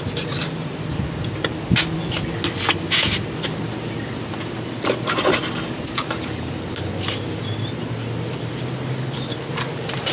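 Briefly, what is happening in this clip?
Knife and cleaver working raw fish fillets on a wooden chopping block: intermittent light scrapes and taps.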